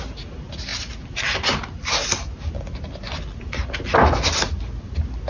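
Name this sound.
page turning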